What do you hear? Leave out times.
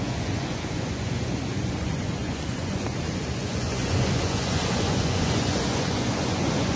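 Heavy Atlantic surf breaking and churning against a rocky shore.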